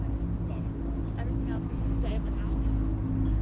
Soundscapes > Urban
Cardiff - Walking Through Town, Towards Womanby St 02
cardiff, city, citycentre, fieldrecording